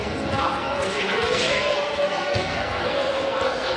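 Many students' voices chattering in a reverberant sports hall, with a ball bouncing on the hard floor several times.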